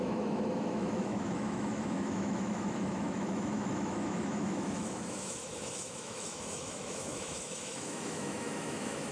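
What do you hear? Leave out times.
Steady aircraft engine noise, a dense drone with a high whine.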